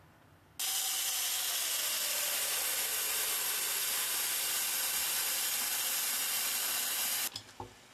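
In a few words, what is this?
cooking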